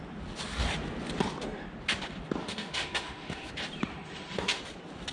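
Tennis ball being hit by racquets and bouncing on the court in a rally, a series of sharp pops, the loudest about a second in and a close pair near the end, with shoe scuffs on the court between them.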